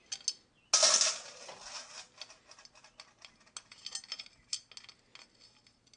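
Small metal clicks and clinks of Torx screws being worked loose from a Harley-Davidson Sportster's derby cover by hand, with one loud metallic clatter about half a second in.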